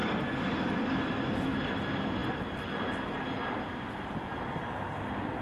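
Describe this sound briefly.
Jet airliner's engines passing by: a steady rushing noise with a faint high whine in it, slowly fading.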